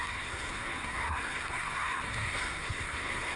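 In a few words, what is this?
water splashing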